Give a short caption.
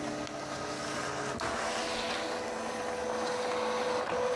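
XY4160 pen plotter drawing: a mechanical whirring with shifting pitch as the pen carriage and arm move, broken by sharp clicks.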